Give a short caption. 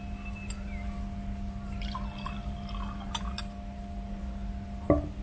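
Red wine poured from a glass swing-top bottle into a wine glass, a faint liquid pour with light clinks of glass.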